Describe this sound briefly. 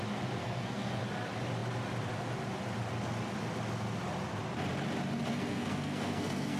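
Classic British sports-car engines driving through a concrete parking garage.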